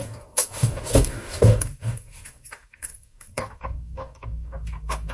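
Scattered light clicks and knocks of a cordless drill and screw being handled and set against the underside of a melamine-covered particle-board shelf, about eight small knocks at uneven intervals.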